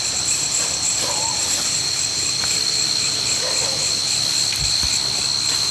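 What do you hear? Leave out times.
Night chorus of crickets: a steady, continuous high-pitched trill, with a few faint low knocks.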